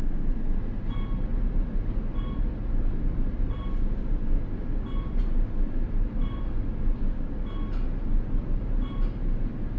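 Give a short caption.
Glass elevator car travelling down its shaft.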